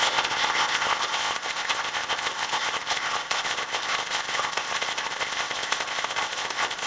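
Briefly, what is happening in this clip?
About a hundred wind-up pyramid metronomes ticking at once at different tempos, merging into a dense, even clatter of ticks.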